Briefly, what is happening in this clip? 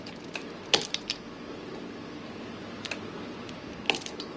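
A few short sharp clicks and snaps.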